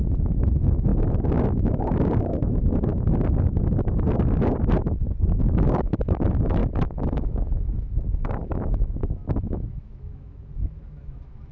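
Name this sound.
wind noise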